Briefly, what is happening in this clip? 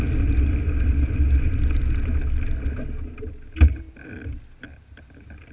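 Dirt bike riding with wind rush on the microphone and its engine running.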